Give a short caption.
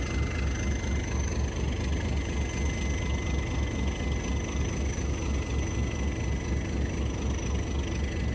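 ALCO RS-1 diesel locomotive's six-cylinder turbocharged engine running under way, with a fast, even exhaust beat.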